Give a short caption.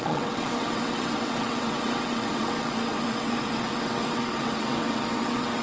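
Small CNC mill running a cutting program on a slingshot frame.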